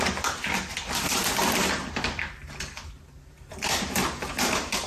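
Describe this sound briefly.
Gift-wrapping paper being handled, crinkling and rustling with quick crisp clicks and taps.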